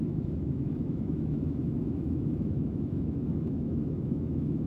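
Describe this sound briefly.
Airliner cabin noise in flight: a loud, steady, unchanging low rumble.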